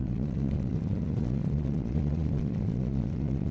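Inside the cabin of a Boeing 737-800: a steady, low noise from the CFM56-7B engines and the airframe as the jet rolls slowly on the ground.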